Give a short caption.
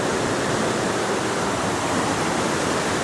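Steady rushing of a waterfall pouring over rock ledges into a pool.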